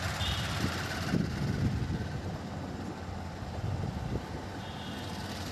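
Steady low rumble of motorcycle engine and traffic noise, heard while riding a motorcycle on a city road, with two brief high beeps or chirps about half a second in and near the end.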